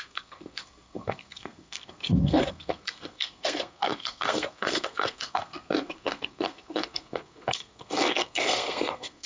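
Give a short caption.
Close-miked chewing and crunching of mouthfuls of food.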